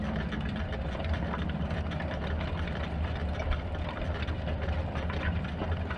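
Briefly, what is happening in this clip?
John Deere 6930 tractor's six-cylinder diesel engine running steadily under load in the field, with the constant rattle and clatter of the mounted cultivator's rollers and tines working the soil.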